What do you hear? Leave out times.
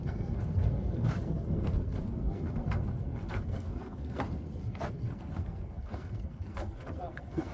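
Wind buffeting the microphone and water slapping against the hull of a small metal boat under way on choppy water, a steady low rumble broken by frequent short splashes.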